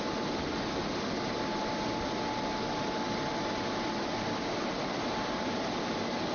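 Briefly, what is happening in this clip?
WashTec SoftCare 2 Pro car wash drying blowers running: a loud, unbroken rush of air with a constant whine, as the gantry's top dryer nozzle passes low over the car.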